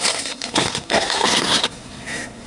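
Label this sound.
mailer envelope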